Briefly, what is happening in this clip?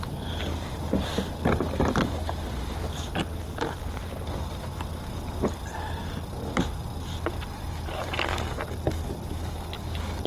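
Scattered clicks, knocks and clatter of fishing gear handled in a plastic kayak while a speckled trout is taken from a landing net and set against a plastic measuring board, over a steady low hum.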